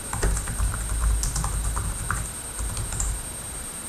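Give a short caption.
Typing on a laptop keyboard.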